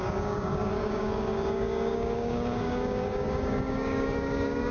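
Yamaha XJ6 motorcycle's inline-four engine under way, its pitch rising slowly and evenly as the bike gathers speed, over heavy wind rumble on the microphone.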